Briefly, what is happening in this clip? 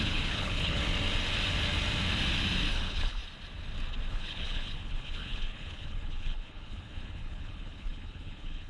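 Dirt bike engine running hard at high revs.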